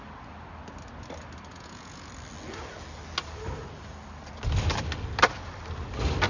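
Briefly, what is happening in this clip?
Dirt jump bike riding across skatepark ramps.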